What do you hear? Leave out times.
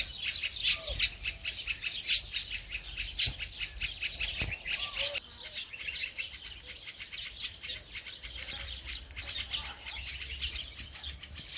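Small birds chirping.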